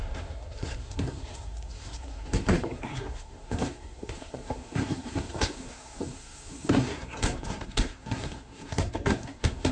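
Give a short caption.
Sparring in progress: irregular thuds and slaps of blows landing, with scuffling between them.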